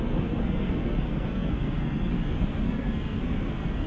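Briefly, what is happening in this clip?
Steady low rumble of a Soyuz rocket's first stage in flight, its four strap-on boosters and core engine burning liquid fuel, even and unbroken.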